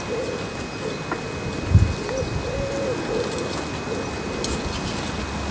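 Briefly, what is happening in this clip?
A pigeon cooing faintly in repeated phrases of several soft, even notes.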